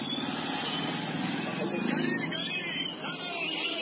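A motor vehicle engine running steadily close by in street traffic, with people's voices over it.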